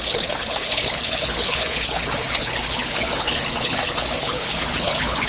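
Water pouring in a steady stream from a short pipe outlet into a fish tank below, splashing on the water surface.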